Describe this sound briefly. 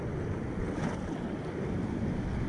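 Whitewater rapid heard through a microphone that plunges underwater as an inflatable kayak flips.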